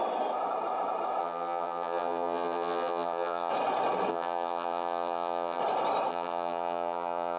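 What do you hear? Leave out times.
Heng Long 1:16 RC tank, converted to an M7 Priest, driving and turning on a wooden floor: electric drive motors whining up and down with speed while the tracks rattle over the floor.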